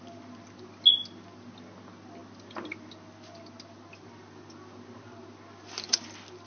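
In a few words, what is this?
room tone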